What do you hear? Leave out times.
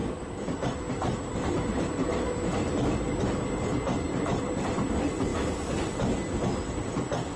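Two passenger trains' coaches rolling past close by on adjacent tracks: a steady rumble with wheels clicking over the rail joints.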